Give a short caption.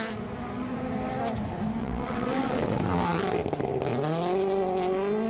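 Rally car engines revving hard, the pitch climbing and dropping again and again with throttle and gear changes as a car passes.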